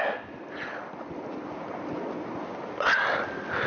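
A man breathing out hard with effort while doing press-ups: a sharp breath just after the start, a weaker one about half a second in, and a louder, strained one about two and a half seconds in.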